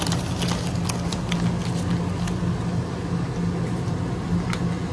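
Light rustling of an opened foil-lined bag of Goldfish crackers as the crackers shift inside, heard as scattered faint ticks over a steady low hum.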